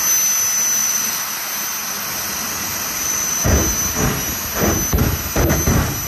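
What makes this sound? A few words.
race car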